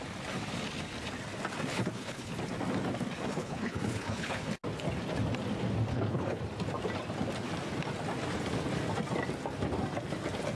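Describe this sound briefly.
Broken lake-ice slabs shifting and grinding against each other in the water: a dense, steady crackling and clinking.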